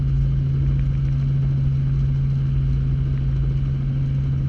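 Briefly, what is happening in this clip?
Helicopter engine and main rotor running at a steady pitch, heard from inside the cabin as a loud, even low drone.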